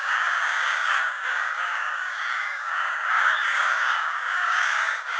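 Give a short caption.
A large flock of crows cawing, many calls overlapping into a continuous chorus with no pauses.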